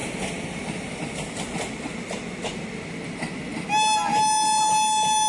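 Passenger coaches rolling past with a steady rumble and the clicking of wheels over rail joints. About three and a half seconds in, the WAP-7 electric locomotive's horn starts a loud, steady, single-pitched blast.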